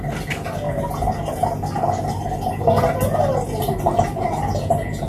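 Aquarium water bubbling and trickling from the tank's aeration, with faint clicks.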